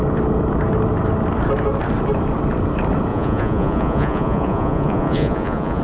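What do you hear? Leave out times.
Road noise of a vehicle driving through heavy rain: a steady low rumble with the hiss of tyres on the wet road, and frequent short ticks of raindrops striking.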